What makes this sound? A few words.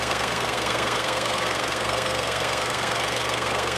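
car engine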